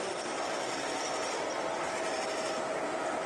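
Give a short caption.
Lionel model steam locomotive running along its track close by: a steady mechanical rattle of wheels on rail.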